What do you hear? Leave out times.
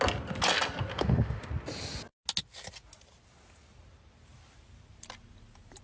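Wind on the microphone with a few loud knocks and rattles. After an abrupt cut come scattered small clicks and knocks of a plastic squeeze bottle and a small glass being handled inside a car.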